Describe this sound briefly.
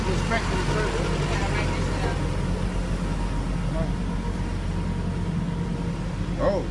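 Semi-truck diesel engine idling steadily, with a few sharp clicks over it.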